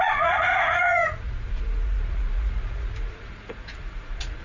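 A rooster crowing once, a single pitched call of about a second and a half with a few breaks early on and a drawn-out ending. A few faint clicks follow later.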